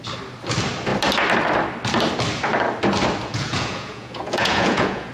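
Foosball table in play: the ball knocking off the player figures and the table walls, with the rods clacking, a string of sharp knocks and thuds at uneven intervals.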